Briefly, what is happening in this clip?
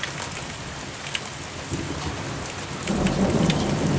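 Thunderstorm: steady rain with single drops ticking close by, and thunder rumbling.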